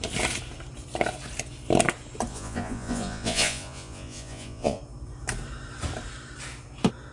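Raw carrot rounds being placed by hand into a pot over sliced onion: irregular light taps and soft rustles, roughly one every second.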